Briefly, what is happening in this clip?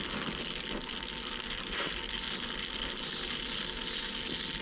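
Oxy-acetylene torch flame hissing steadily while fusion-welding steel sheet with a steel filler rod, with frequent irregular crackles as the molten weld throws sparks.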